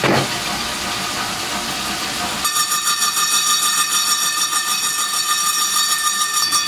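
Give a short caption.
Atlas metal lathe running with a carbide circular saw blade on the spindle.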